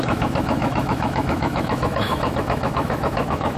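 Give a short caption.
An engine idling with a steady, rapid chugging beat.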